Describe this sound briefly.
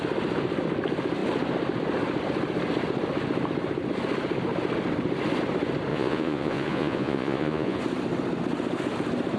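A boat's engine running at a steady drone, with water rushing along the hull and wind on the microphone.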